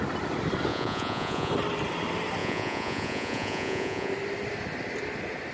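Steady wind buffeting the microphone at the seashore, a continuous rumbling rush with faint background tones.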